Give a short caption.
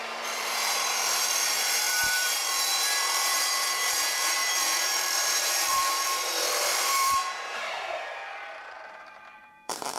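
Evolution mitre saw cutting steel square tubing.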